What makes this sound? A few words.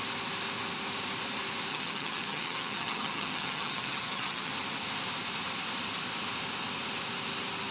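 dump truck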